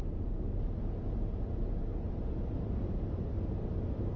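Steady low rumble of a car driving along a motorway, heard from inside the cabin: engine and road noise.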